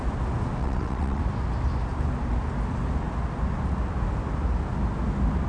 Atmosphere beside the abandoned ice factory, Ledařská, Praha, Czechia - Passing cyclists, roller bladders, beside the ice factory
The road beside the old abandoned ice factory is now part of a cycle route, so people on bikes, rollerblades and scooters pass by heard against the constant background of traffic that dominates the area. There is a distant chaffinch singing. A plane and electric-car co-incide towards the end of the recording, the aircraft totally drowning out the sound of the car.